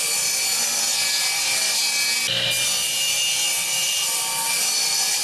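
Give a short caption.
Table saw fitted with a stack dado set, running and cutting grooves in plywood drawer parts as they are fed along the fence. The sound runs continuously and changes tone several times as boards go through.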